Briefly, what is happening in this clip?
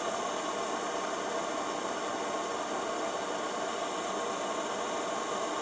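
Steady hiss with a faint hum and no distinct events.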